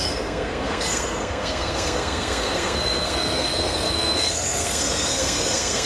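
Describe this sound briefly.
Freight cars of a long freight train rolling past, their wheels squealing on the curve with several high, shifting squeal tones over a continuous rumble and clatter of the cars.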